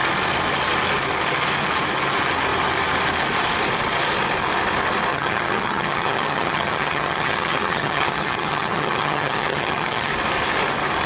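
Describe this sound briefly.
Drag race car engines idling steadily, with no revving or launch.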